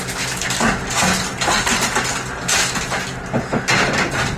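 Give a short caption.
Irregular knocks and clatter of things being handled and set down on a wooden kitchen counter.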